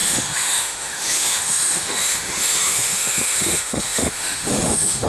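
Radio-controlled off-road buggy running around a dirt track, its high-revving motor rising and falling as it drives the corners.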